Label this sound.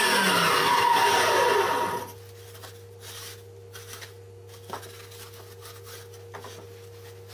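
table saw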